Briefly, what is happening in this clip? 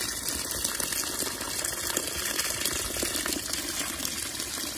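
A steady stream of water gushing from a pipe and splashing onto a crate packed with small live fish.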